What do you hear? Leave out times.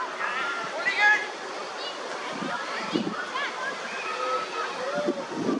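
Distant voices of cricket players calling out across an open field over a steady outdoor hiss.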